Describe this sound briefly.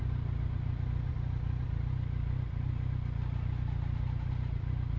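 Sport motorcycle engine idling steadily at a standstill.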